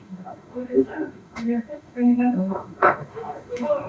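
A single sharp smack of a pitched baseball arriving at the plate about three seconds in, with people talking in the background.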